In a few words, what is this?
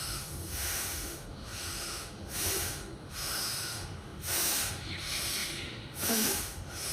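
breathing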